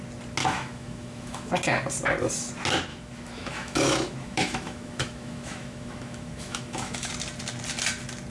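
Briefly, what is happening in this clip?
A plastic 3x3 speedcube being turned by hand.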